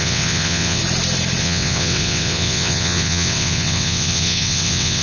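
Off-road vehicle engine running at steady revs, a low, even drone with no revving.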